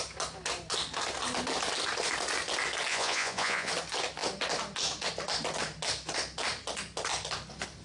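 A small audience applauding: a round of quick, irregular individual hand claps that thins out and fades near the end.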